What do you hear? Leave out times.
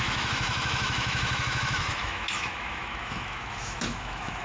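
Honda Forza 250 scooter's single-cylinder four-stroke engine idling with an even, rapid putter.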